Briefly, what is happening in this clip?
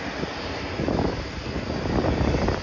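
Airliner engines.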